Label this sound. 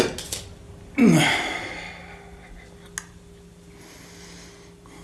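breathing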